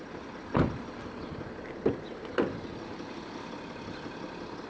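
Three sharp knocks. The first, about a second in, is the loudest and deepest. The other two come close together about two seconds in. A faint steady background hiss runs under them.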